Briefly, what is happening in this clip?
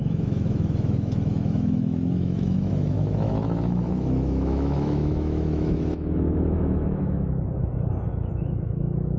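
Yamaha Mio automatic scooter's single-cylinder engine running on the move, with a steady low drone.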